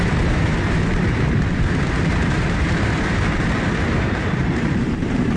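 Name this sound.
firecrackers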